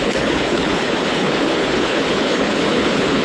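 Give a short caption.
Steady rushing of a small river's flowing water.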